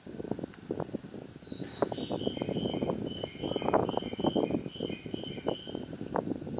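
Insects chirring steadily over a low, uneven rumble, with a run of short high notes alternating between two pitches in the middle.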